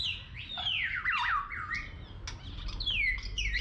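Several birds calling over one another, loud repeated calls that each slide down in pitch, with different birds giving different calls.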